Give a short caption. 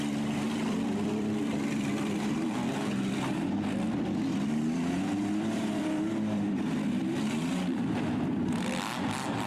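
Several minivan engines in a demolition derby heat revving hard, their pitches rising and falling over one another as the vans reverse and ram each other, with the odd sharp bang of a collision.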